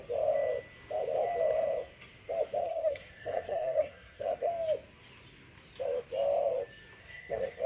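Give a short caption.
Spotted dove cooing.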